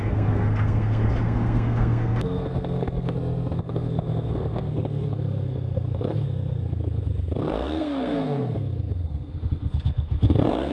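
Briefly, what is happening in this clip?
Motorcycle engines heard from the rider's on-bike camera, running steadily.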